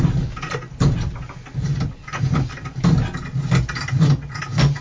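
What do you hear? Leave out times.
Hand tap being cranked into a drilled hole in a velocity stack to cut threads.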